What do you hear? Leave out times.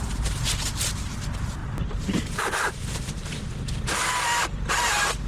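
Chainsaw revved in three short bursts.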